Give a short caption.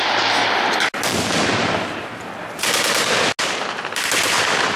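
Fully automatic machine guns firing on a range: rapid shots in long strings and shorter bursts, several guns overlapping.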